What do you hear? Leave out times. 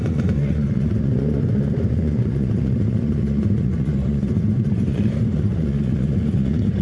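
Kawasaki Ninja RR 150 two-stroke single-cylinder engine idling steadily, with people talking nearby.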